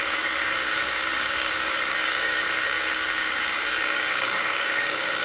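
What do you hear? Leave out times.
Milwaukee M18 Fuel 2753-20 1/4-inch hex cordless impact driver hammering continuously on a grade 10.9 track bar bolt through a wobble extension and half-inch socket.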